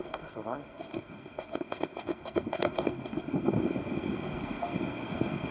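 A short spoken word, then a run of knocks and clicks, the loudest a sharp knock about halfway through, followed by steady rustling noise.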